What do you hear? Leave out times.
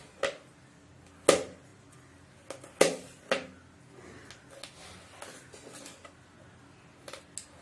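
Kitchen knife slicing a green bell pepper on a chopping board: irregular sharp taps as the blade strikes the board, a few louder than the rest.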